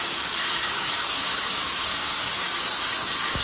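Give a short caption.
Large band sawmill's blade cutting lengthwise through a beam of old, very hard coconut palm wood, a steady machine noise.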